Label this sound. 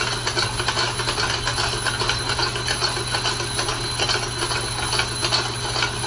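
alarm clock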